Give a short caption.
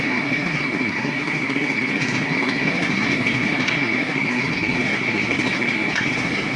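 Chainsaw engine running steadily high up in a larch tree being cut down.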